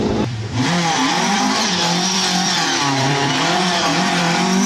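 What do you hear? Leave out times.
Rally cars driven flat out, one after another: engines revving hard, their pitch climbing through each gear and dropping at the gear changes.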